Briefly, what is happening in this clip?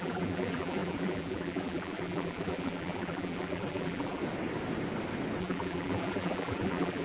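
Fast-flowing rocky stream cascading over boulders in a small rapid, a steady unbroken rush of water.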